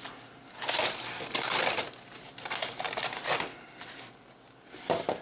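Paperboard takeout box and paper being handled and rustled in several short bursts as fried food is taken out of it.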